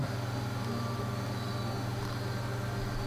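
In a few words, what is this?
voice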